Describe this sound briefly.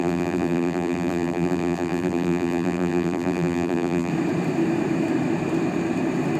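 Steady cabin noise inside a Boeing 747 taxiing after landing, its engines running at low thrust: a constant low hum with a fainter steady high whine above it.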